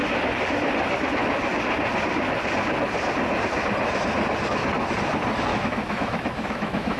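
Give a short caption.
Steam-hauled passenger train passing close by, the locomotive working and the carriage wheels clicking rapidly over the rail joints as the coaches roll past.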